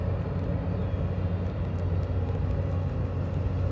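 Hyundai crawler excavator's diesel engine running steadily as the machine's upper body swings round.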